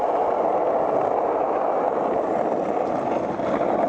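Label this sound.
skateboard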